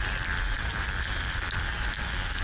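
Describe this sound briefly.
Egg frying in a pan.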